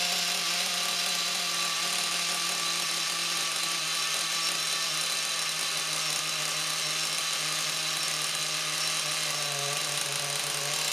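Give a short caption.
Nitro engine of a Losi LST radio-controlled monster truck, fitted with a tuned exhaust pipe, idling fast with a slightly wavering pitch.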